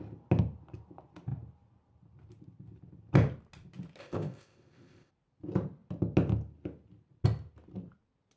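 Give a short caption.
Diagonal side cutters snipping through the rivets that hold a cheap 300 A DC circuit breaker's plastic case together, with the breaker handled between cuts. About a dozen sharp snaps and knocks come at irregular intervals.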